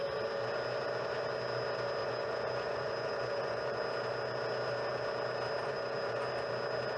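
Bridgeport milling machine running, its spindle motor and head gearing coming up to speed and then holding a steady, loud hum with a thin high whine.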